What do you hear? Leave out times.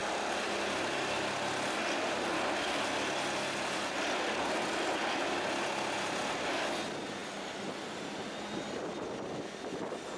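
Multiple tie tamper track machine at work.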